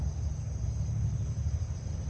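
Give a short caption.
A steady high-pitched insect chorus, crickets trilling without a break, over a low steady rumble.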